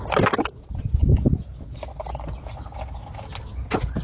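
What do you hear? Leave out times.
Plastic clicks and knocks from a screwdriver and hands working the connector of a Mercedes ignition coil pack.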